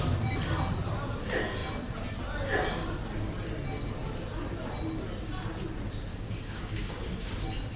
erkrath, einkaufszentrum, city center
lüftungsdröhnen, stimmen, schritte, durchsagen, morgens
project: social ambiences/ listen to the people - in & outdoor nearfield recordings